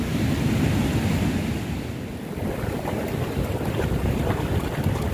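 Small waves washing up on a sandy beach, with wind buffeting the microphone in a low, steady rumble.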